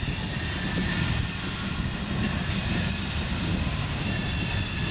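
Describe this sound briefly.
Loaded CSX coal train's hopper cars rolling past close by, wheels clattering and rumbling over the rails. Steady high-pitched squealing comes from wheel flanges as the train takes the curve onto the westbound line.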